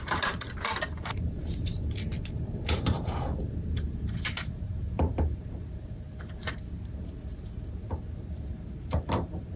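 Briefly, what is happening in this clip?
Small plastic toy pieces and packaging being handled.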